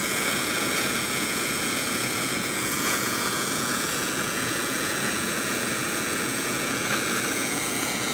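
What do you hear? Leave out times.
Jeweller's soldering torch flame rushing steadily as it heats a large silver piece to flow the solder, with a workshop ventilation fan running.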